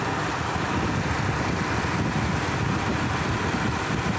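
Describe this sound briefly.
Electric radiator cooling fan running with the Ecotec engine idling.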